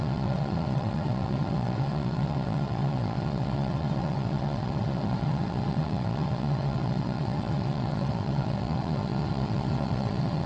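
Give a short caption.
A steady, loud, low engine rumble that holds the same level throughout, with a few faint steady tones above it.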